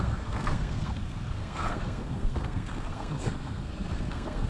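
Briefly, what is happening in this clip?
Wind buffeting the microphone over shallow seawater sloshing, with small irregular splashes.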